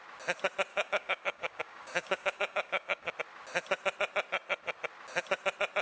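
A man laughing hard and without letup: rapid 'ha-ha-ha' pulses, about six a second, in runs of a second or two broken by short pauses.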